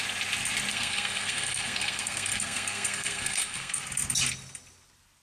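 Sealey SM27 metal lathe running with its auto-feed engaged: a steady mechanical whirr with a fine rattle from the belt and gear drive. A sharp click comes about three and a half seconds in and a few clacks follow, then the machine is switched off and runs down to silence about five seconds in.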